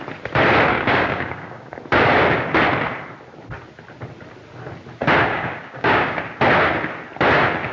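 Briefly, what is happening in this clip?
A burst of gunfire.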